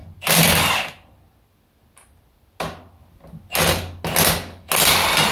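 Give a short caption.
Cordless impact wrench fired in bursts on a tractor bolt while it is being unscrewed.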